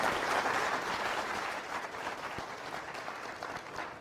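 Lecture-hall audience applauding, loudest at the start and dying away over the next few seconds.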